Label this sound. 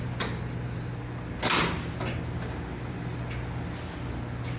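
electrical panel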